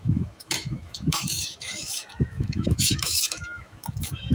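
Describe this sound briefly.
Close-up eating sounds: chewing and lip-smacking, with a fork and spoon clicking against ceramic plates now and then.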